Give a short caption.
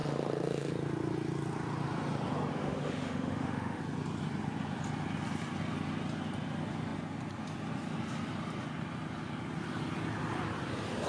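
A steady low engine drone with a few held tones.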